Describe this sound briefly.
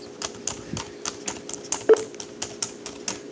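Lenovo ThinkPad laptop keys clicking in a quick, uneven run as a dog's paw strikes the keyboard.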